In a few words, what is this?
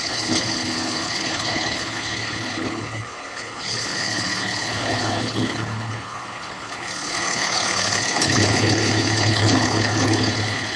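wood lathe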